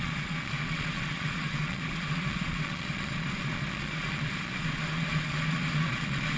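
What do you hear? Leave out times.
Car engine running at a steady cruise while driving, heard from outside on the roof with wind and road noise. The engine note swells and eases a few times.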